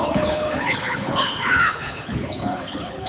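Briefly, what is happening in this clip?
Basketball bouncing on a hardwood gym floor during play, with repeated dribbles. Players and spectators call out over it, echoing in the large gym.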